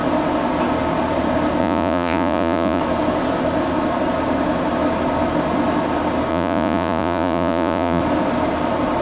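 Vintage salon hood hair dryer running: a steady motor-and-fan hum with rushing air.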